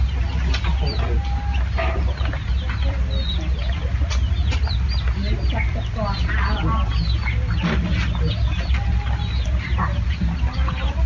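Chickens clucking and calling in many short, scattered calls, over a steady low hum. About seven and a half seconds in, one sharp click stands out.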